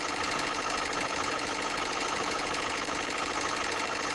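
A machine running steadily with a fast, even clatter, like an engine idling; it starts to fade right at the end.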